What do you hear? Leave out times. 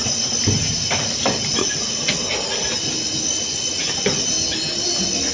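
Steady high-pitched hiss of a night insect chorus, with a few faint clicks scattered through.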